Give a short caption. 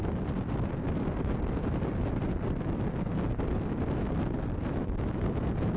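Loud, steady wind rushing over a roof-mounted Polaroid Cube camera's microphone on a car travelling at 60 to 80 mph, a constant low rumbling noise with no let-up.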